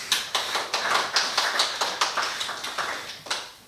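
Audience applauding: many hands clapping, fading out shortly before the end.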